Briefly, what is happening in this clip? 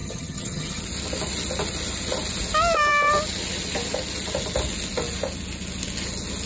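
Food sizzling and frying on a portable gas burner, with a few sharp clicks.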